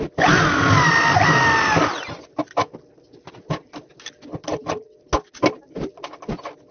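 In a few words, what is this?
electric drill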